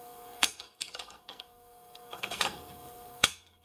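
Pliers clicking and snapping against a circuit board and its soldered-on metal heat sink while a part is worked loose: a few scattered clicks, a cluster around the middle, and one sharp snap near the end.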